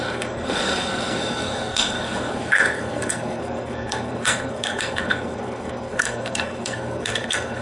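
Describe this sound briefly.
Small Allen key working the screws of a security-camera mount as they are tightened.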